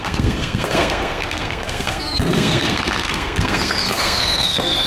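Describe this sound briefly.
Aerial fireworks going off: a continual run of bangs and crackles.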